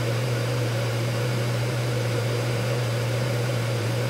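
Low, steady background hum with a faint even hiss, unchanging throughout: room tone with electrical or equipment hum.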